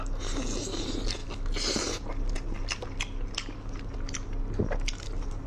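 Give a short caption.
Close-miked biting and chewing of braised chicken, with crackling mouth sounds as meat is pulled from the bone with gloved hands. A steady low hum runs underneath.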